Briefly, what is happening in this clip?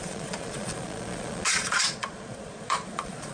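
Trigger assembly of a Franchi Affinity 12-gauge semi-auto shotgun being worked back into the receiver by hand: a series of sharp plastic-and-metal clicks and knocks.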